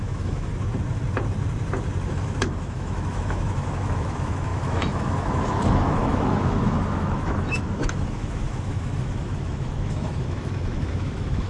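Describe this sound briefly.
Steady low rumble of a truck engine idling.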